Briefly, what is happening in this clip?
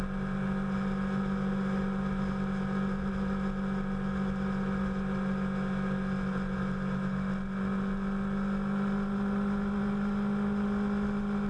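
Motorcycle engine running steadily at cruising speed, heard from a camera mounted on the bike's fairing, over a low rumble of wind and road.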